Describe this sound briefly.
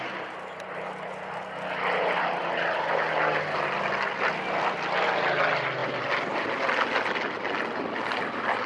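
Avro Lancaster bomber and Spitfire fighters flying past with their piston engines droning.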